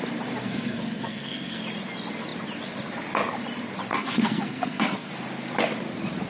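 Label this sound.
turkey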